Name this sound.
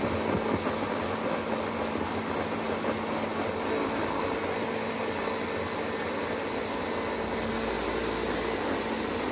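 blender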